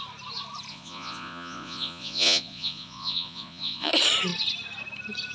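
Two short sneeze-like bursts of breath about a second and a half apart, the second much louder, over faint bird chirping.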